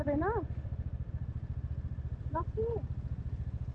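Motorcycle engine running at idle, a steady low pulsing with an even beat, and brief bits of a voice at the start and again about two and a half seconds in.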